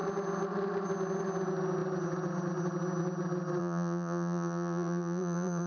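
Micro quadcopter's 2000 kV brushless motors spinning 5030 Gemfan propellers in flight, heard from on board as a steady hum whose pitch shifts slightly with throttle.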